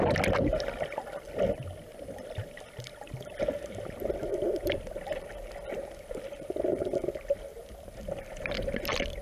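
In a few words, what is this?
water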